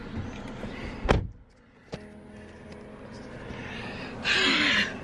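Car door slammed shut about a second in, after which the outside street noise drops away to the closed cabin; a click follows, then a low steady hum and a short rustle near the end.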